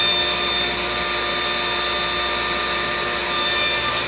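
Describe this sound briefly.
RIDGID R4512 10-inch table saw running, its tilted blade making a bevel cut through a small piece of wood fed on a sled.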